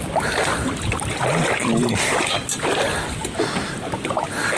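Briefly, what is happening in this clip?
Water lapping around a small wooden fishing boat, with scattered clicks and knocks as the longline and its hooked catch are handled on board.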